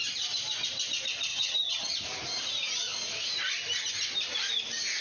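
Many caged birds chirping and squawking at once: a dense, continuous chatter of short high calls overlapping each other.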